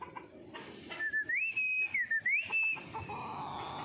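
A person whistling a clear high tone for about two seconds, starting about a second in. It glides up and down twice between a lower and a higher pitch, holding each pitch briefly.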